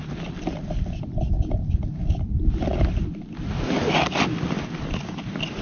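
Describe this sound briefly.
Wind rumbling and buffeting on the microphone in hard frost, with small handling clicks.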